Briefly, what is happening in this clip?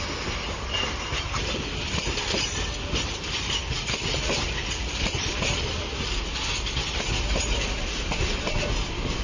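Metre-gauge freight train of covered goods wagons passing slowly at close range: a steady rumble of wheels on rail with a dense run of clattering clicks as the wheels cross the rail joints.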